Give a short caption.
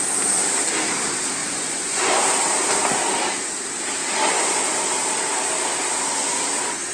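Carpet-extraction wand hissing steadily as it sucks water out of the carpet.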